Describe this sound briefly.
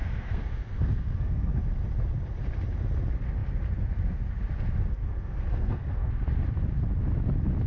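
Steady, loud wind rushing and buffeting over an action camera's microphone as a handbike descends a mountain road at high speed.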